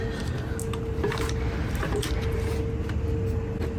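A faint steady hum with a few light clicks and taps as hands handle a motorcycle battery in its tray.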